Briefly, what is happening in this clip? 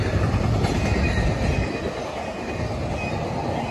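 Double-stack intermodal container cars of a freight train rolling past at about 50 mph.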